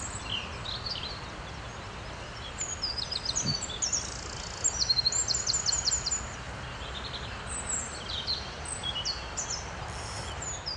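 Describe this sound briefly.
Outdoor ambience of several songbirds chirping and singing in short trills over a steady background hiss.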